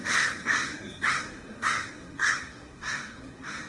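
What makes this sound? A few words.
corvid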